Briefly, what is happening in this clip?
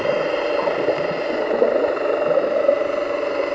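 Underwater ambience recorded through a camera's waterproof housing.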